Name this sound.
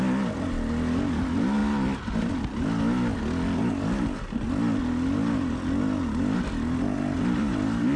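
dirt bike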